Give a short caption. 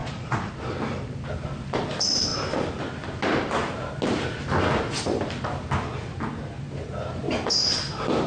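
A person doing burpees on a gym floor: a string of short thuds and knocks from hands and feet meeting the floor.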